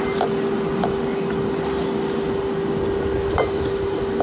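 A steady machine hum with a few light clicks of fingers and food against a glass plate while eating by hand; the loudest click comes about three and a half seconds in.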